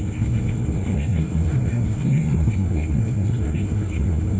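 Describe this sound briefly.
Birds chirping on and off, in short scattered calls, over a low steady rumble of outdoor background noise.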